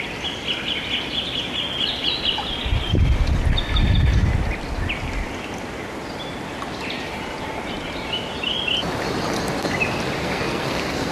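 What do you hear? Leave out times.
Small songbirds singing in conifer forest.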